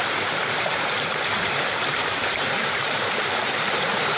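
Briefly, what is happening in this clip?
Stream water pouring over a low rock ledge and churning into white water, a steady, unbroken rush.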